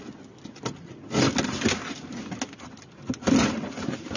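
Rabbit cage parts and their packaging being handled: irregular rustling and scraping with a few short knocks, the loudest about three and a half seconds in.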